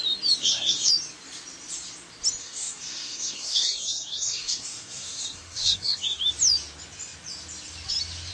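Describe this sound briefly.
Double-collared seedeater (coleiro) singing.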